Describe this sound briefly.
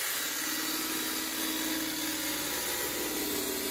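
Handheld Makita electric sanders working the painted sheet-metal ceiling of a bus, including a sander-polisher with a cup brush.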